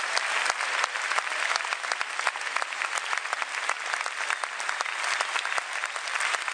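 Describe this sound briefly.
Concert audience applauding: dense, steady clapping from a large crowd.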